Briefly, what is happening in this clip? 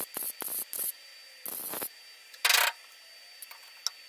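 MIG welder stitch-welding steel in short tacks.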